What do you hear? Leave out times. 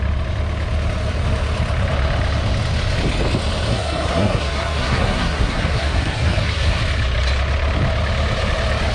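1969 McCormick 434 tractor's 2.5-litre four-cylinder diesel engine running steadily.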